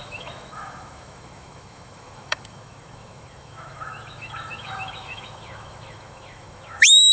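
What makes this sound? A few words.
whistle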